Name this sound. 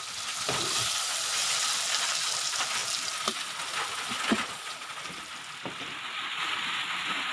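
frying food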